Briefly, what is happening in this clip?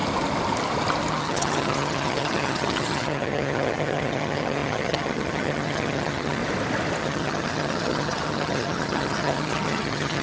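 Mountain stream rushing steadily over stones, with a few light clicks and taps close by.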